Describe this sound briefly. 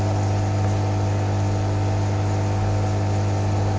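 Aquarium filter pump running with a steady electrical hum, strongest low around 100 Hz.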